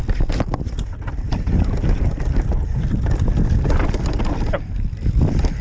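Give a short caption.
Mountain bike descending a dirt trail fast: wind buffets the chest-mounted camera's microphone while the tyres run over dirt and the bike rattles and clatters in frequent sharp knocks over bumps and roots.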